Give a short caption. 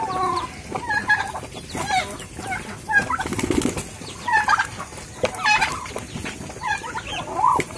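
Poultry clucking in short, repeated calls throughout, with wing flaps and scuffling as an Ayam Cemani chicken and a turkey fight.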